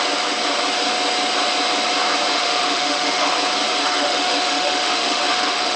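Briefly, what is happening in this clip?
Metal lathe running steadily with a constant whine, turning a brass workpiece.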